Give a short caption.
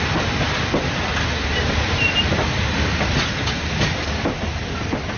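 Indian Pacific passenger train rolling past: a steady rumble of steel wheels on rail as car-carrier wagons and stainless-steel carriages go by, with scattered clicks over rail joints.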